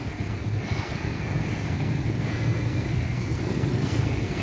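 Swollen, fast-flowing Ciliwung River floodwater rushing through the railway bridge openings: a steady, deep rushing noise.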